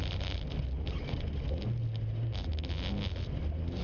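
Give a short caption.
VW Golf GTI rally car's engine heard from inside the cabin, revving up and dropping back again and again through gear changes under hard acceleration. Scattered knocks and clatter come through over the engine.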